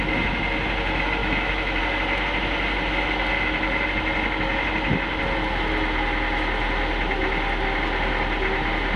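Small motorboat's engine running steadily as the boat moves across the lake, with one brief thump a little past halfway.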